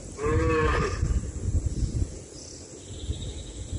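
A cow moos once, briefly, about half a second in, over a steady low rumbling noise.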